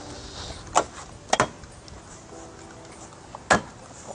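Sharp snaps of the Jeep Wrangler JL grille's retaining clips popping loose as the grille is tugged off: one about a second in, a quick double half a second later, and another near the end.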